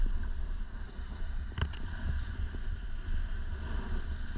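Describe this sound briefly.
Wind buffeting the microphone: a loud, steady low rumble.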